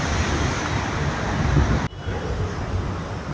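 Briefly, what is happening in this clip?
City street traffic noise.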